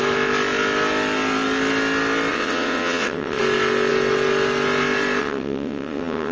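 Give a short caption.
Aston Martin Vantage GT4 V8 racing engine heard from inside the cockpit at speed, its pitch rising and falling as the car lifts and accelerates.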